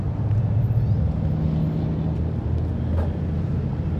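A steady low mechanical hum under faint outdoor background noise, with no clear start, stop or change.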